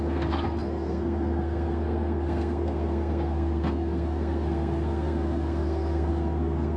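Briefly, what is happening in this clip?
Bobcat E26 mini excavator's diesel engine running steadily under digging load, with a constant whine over its low hum, as the bucket scrapes up leaves and gravel.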